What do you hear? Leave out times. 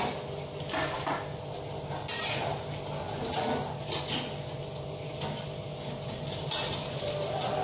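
Dishes and kitchen utensils clinking and clattering as they are handled and set down at a kitchen counter.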